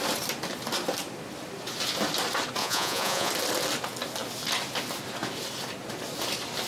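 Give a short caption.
Paper and card pieces rustling and crinkling as they are sorted through by hand, in irregular handfuls, with scattered light clicks and taps.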